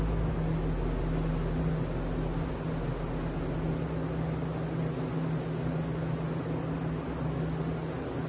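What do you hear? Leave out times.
Sagola 4600 spray gun with a DVR base air cap hissing steadily as it sprays sealer at about 28 PSI, full fan and full fluid, over a steady low hum.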